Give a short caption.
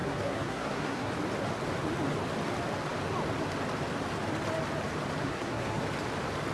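Hot spring water rushing down wooden troughs and falling into a pool in a steady, unbroken rush.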